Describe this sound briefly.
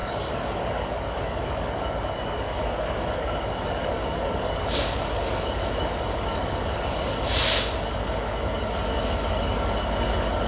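Class 66 diesel locomotive's two-stroke V12 engine running as it hauls a container train slowly towards the listener, a steady low rumble that grows gradually louder.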